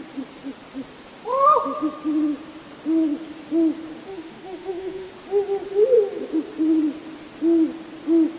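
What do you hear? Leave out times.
Great horned owl hooting: deep hoots in repeated phrases of several notes each.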